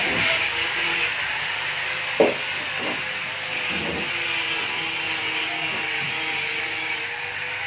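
Steady hum of a running machine with a thin high whine, and a sharp knock about two seconds in, followed by a couple of softer knocks.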